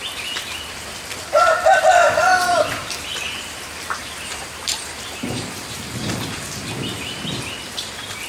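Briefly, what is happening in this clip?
Steady tropical rain falling.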